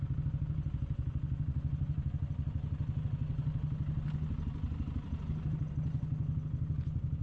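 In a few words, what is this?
truck engine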